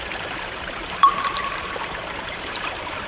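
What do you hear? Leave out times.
Steady sound of a running stream or trickling water.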